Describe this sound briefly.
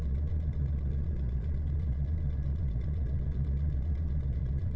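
Jeep Cherokee 4.0-litre straight-six idling steadily after a cold start, heard from the cabin. It has a knock-like tick that the owner believes is a leaking exhaust manifold gasket, along with the exhaust rattling.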